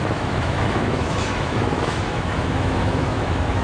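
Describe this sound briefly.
Diesel engines of large decorated trucks idling steadily, with faint voices around them.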